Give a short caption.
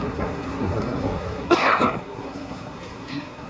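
Aerial fireworks shells going off.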